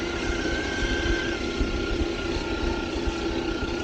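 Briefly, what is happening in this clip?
Electric motor and gearbox of an RC scale crawler whining steadily as it drives.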